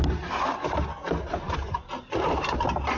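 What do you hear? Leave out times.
Cardboard box being handled and opened.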